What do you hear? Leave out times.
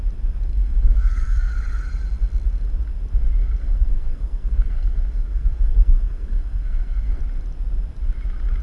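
Wind rumbling on the camera microphone aboard a fishing kayak at sea.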